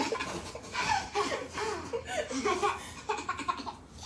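A woman laughing heartily, with a small child laughing along.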